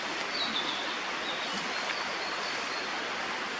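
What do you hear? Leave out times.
Blue-and-white flycatcher singing: phrases of high, clear whistled notes over a steady hiss.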